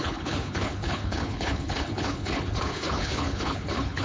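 HDK-200ZSC film cutting and perforating machine at work: its cutting head strikes in a fast, even rhythm of about four clacks a second, chopping film into sheets, over a steady low motor hum.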